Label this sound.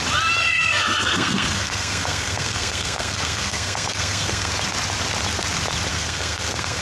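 horse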